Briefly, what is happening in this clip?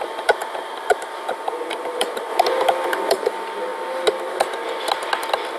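Typing on a computer keyboard: irregular keystroke clicks.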